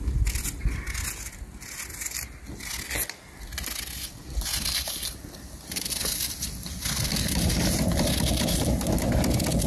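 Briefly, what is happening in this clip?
Hands pulling apart sliced onion layers and mixing them into raw lamb pieces on a metal tray.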